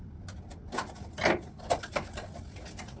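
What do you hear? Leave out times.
A cardboard box being opened and unpacked by hand: irregular rustling and scraping of cardboard and packaging, with scattered sharp knocks and clicks as parts are handled and set down.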